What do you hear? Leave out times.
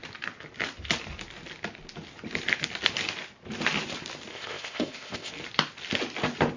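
Thin plastic shrink-wrap crinkling and crackling as it is torn and peeled off a cardboard product box, in a continuous irregular run of sharp crackles.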